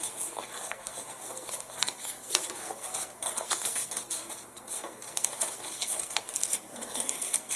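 Scissors snipping through a folded sheet of paper in many short, irregular cuts, with the paper rustling as it is turned.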